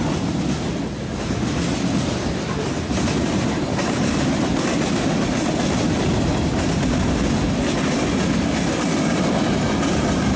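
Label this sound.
freight train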